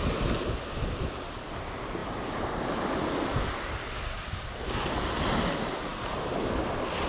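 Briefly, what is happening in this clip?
Small waves breaking and washing up a shingle beach.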